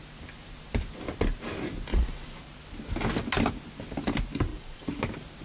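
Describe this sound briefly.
Irregular clicks, taps and light rattles of hands working on a CB radio chassis and its leads at a bench, over a faint low hum.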